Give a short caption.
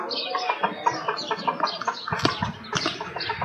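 Chickens clucking and small birds chirping, a busy run of short chirps and clicks throughout.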